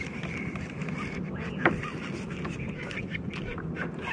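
Sea water slapping and sloshing against a kayak hull in a swell, with small clicks and knocks from fishing tackle being handled; one sharper knock comes about two seconds in.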